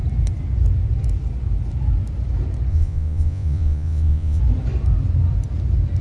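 Light clicking of metal knitting needles as stitches are knitted, a few faint clicks each second, over a louder, uneven low rumble.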